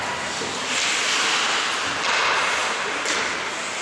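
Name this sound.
ice skates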